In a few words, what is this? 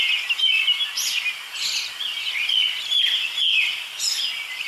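birds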